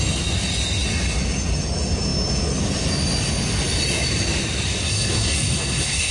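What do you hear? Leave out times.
Freight train cars rolling past at close range: a steady rumble of wheels on rail.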